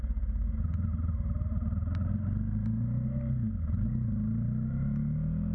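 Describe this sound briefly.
KTM Duke 390's single-cylinder engine running on the move.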